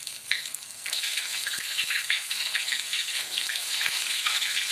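Sesame-coated kue ketawa dough balls deep-frying in hot oil in a wok: a dense sizzle and crackle that gets louder about a second in and then holds steady.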